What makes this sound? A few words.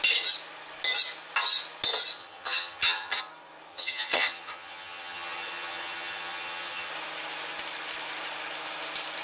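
spatula and wok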